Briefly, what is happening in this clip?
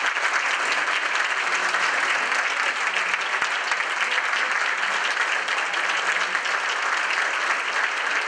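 Audience applauding steadily, a standing ovation from a roomful of people clapping.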